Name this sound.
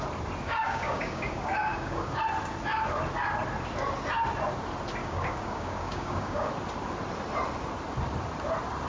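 dog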